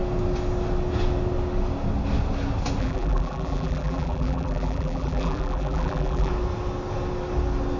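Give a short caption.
Interior sound of the O'Hare airport people mover, a rubber-tyred automated VAL 256 tram, running along its guideway.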